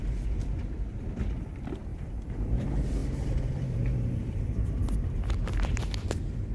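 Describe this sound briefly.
A vehicle driving along a road, with a steady low rumble of engine and road noise and a few sharp knocks and rattles.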